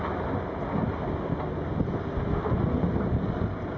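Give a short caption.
Steady din of heavy diesel machinery working in a rock quarry, with trucks and wheel loaders running and wind buffeting the microphone.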